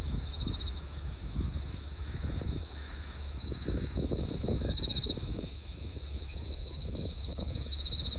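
Steady high chirring of crickets and other insects, with short pulsed trills now and then, over an uneven low rumble.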